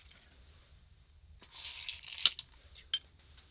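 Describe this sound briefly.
Occasional clinks of tea glasses, saucers and dishes, with a few short, sharp clicks, over a low, steady hum.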